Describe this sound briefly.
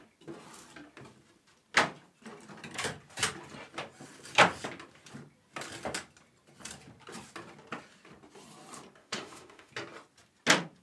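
Draw knife shaving a wooden shingle clamped in a wooden shave horse: irregular scraping strokes, with sharp knocks scattered through.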